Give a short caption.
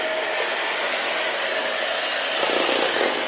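Red upright stick vacuum cleaner running, a steady high whine over the rush of air.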